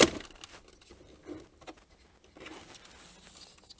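Plastic wiring connector unclipping with one sharp click, then a few lighter clicks and a short rustle as the plastic dash trim panel and its wiring are handled.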